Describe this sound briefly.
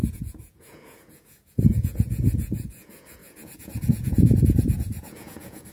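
Coloured pencil shading on drawing paper.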